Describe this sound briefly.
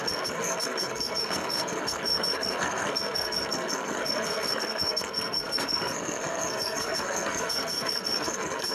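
Rail motorcar running along the track: its engine runs steadily under the wheel and rail noise.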